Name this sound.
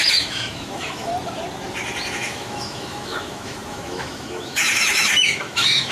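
treepie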